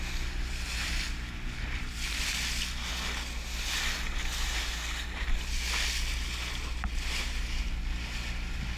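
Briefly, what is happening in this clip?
Outboard motor running steadily as a rigid inflatable boat speeds over choppy sea, with spray hissing and the hull slapping the waves.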